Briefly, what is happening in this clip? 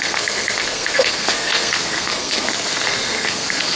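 Three-week-old Lhasa Apso puppies toddling over spread newspaper: a quiet, continual patter of small ticks and paper crackles from their paws.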